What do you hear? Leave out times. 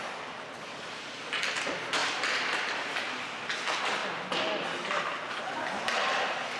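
Ice hockey play: skate blades scraping the ice, with repeated sharp knocks of sticks and puck and thuds against the boards.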